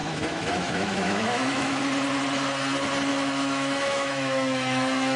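A Toyota drag car's engine revs up over about a second and a half and is then held steady at high revs during a front-wheel burnout at the start line.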